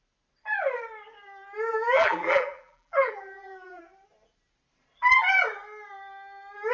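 American Staffordshire terrier howling and whining in three long drawn-out calls, each sliding down in pitch and then rising to a louder, higher cry; the first and last rise to the loudest cries. She is howling for a frisbee she wants.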